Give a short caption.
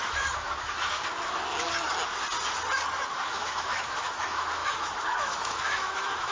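A large flock of broiler chickens clucking and calling continuously, many birds at once blending into a steady chatter, with scattered short clicks.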